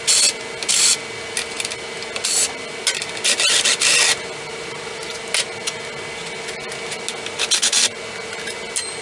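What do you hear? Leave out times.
Hands and tools taking parts off a Honda TL250's cylinder head: irregular short scrapes, clicks and knocks of metal parts being handled.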